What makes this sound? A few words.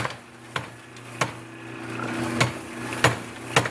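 power hammer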